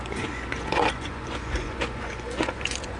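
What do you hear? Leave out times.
Close-miked chewing and crunching of crisp fried halibut in a Flamin' Hot Cheetos crust, with many short, sharp, irregular crunches and mouth clicks.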